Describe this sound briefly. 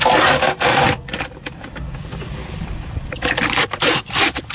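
Peel ply being ripped off cured fiberglass and epoxy on a boat's cockpit floor.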